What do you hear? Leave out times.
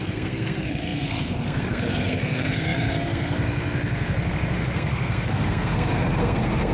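Motor vehicle engines running close by, a low steady drone.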